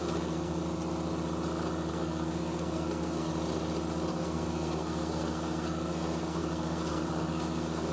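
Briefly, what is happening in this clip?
John Deere 1025R compact tractor's three-cylinder diesel running steadily under load, driving a rear-mounted mower through dry corn stalks. The pitch holds even throughout.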